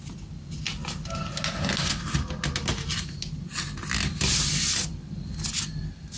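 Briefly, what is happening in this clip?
Folded paper rustling and crinkling as it is handled and creased by hand, in many short bursts with a few louder, longer crinkles spread through.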